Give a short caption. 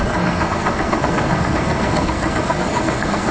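One-foot gauge 0-4-2 tank steam locomotive running, a steady hiss of steam over mechanical running noise.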